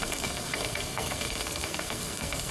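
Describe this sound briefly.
Glowing wood embers in a small steel hobo stove crackling and hissing, a steady fizz with many fine ticks and pops.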